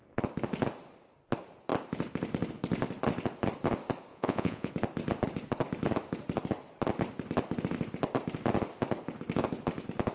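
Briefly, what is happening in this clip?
Ground fireworks going off.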